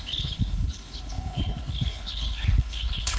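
Small birds chirping in short, scattered calls over an uneven low rumble, with a brief sharp crackle near the end.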